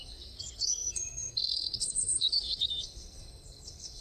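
Birdsong: quick high chirps and whistled notes, with a fast trill a little before halfway, fading after about three seconds.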